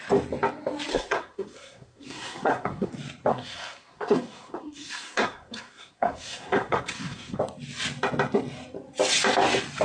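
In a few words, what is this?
spatula stirring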